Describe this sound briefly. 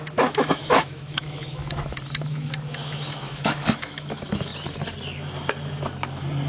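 A few sharp knocks and clicks from handling a plastic bucket and a squeeze bottle of green liquid, over a steady low hum.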